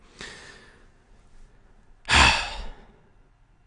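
A man's breath drawn in faintly, then a heavy exasperated sigh about two seconds in.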